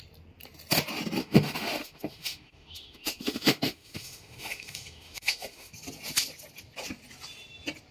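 Cardboard parcel being opened: scissors cutting the packing tape, the tape tearing away and the cardboard flaps pulled open, in a string of irregular rips, snips and rustles starting about a second in.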